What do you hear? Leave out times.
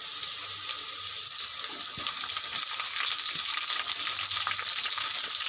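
Onions, green chillies and curry leaves sizzling in hot oil in a kadai.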